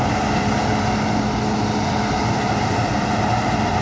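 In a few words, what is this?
combine harvester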